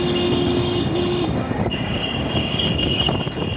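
Busy road traffic heard from a moving motorbike: a steady rumble of engines and tyres, with a long held tone, likely a horn, through the first second and a half and a higher steady tone in the second half.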